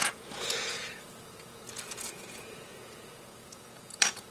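Small plastic LEGO pieces clicking and rattling as they are handled and pressed together by hand, with a sharp click just after the start and another about four seconds in, and light ticks in between.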